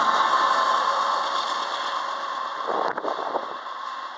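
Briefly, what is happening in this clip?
Intermodal freight cars loaded with trailers rolling past at speed: a steady roar and rattle of steel wheels on rail.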